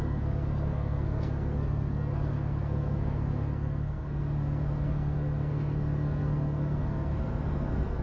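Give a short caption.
Steady drone of a 2000 Ford F350 Super Duty's 7.3L turbo diesel and its tyres heard from inside the cab while cruising at highway speed.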